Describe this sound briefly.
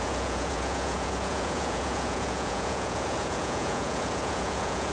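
Loud, steady din of a ship's engine room with its machinery running, over a constant low hum.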